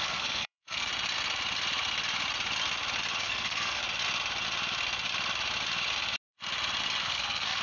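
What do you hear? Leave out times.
Small engine of a walk-behind rice transplanter running steadily.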